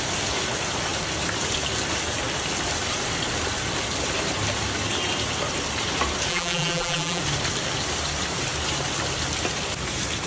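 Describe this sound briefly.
Steady rain falling, an even hiss that does not let up, with a couple of small sharp clicks.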